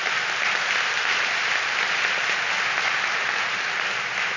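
Large audience applauding, a steady dense clapping that eases off slightly near the end.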